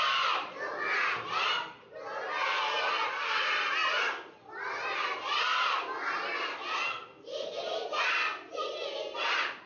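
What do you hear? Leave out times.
A class of small children reciting an action rhyme together in loud, shouted unison, phrase after phrase with brief breaks between.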